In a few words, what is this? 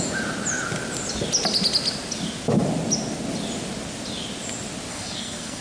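shotgun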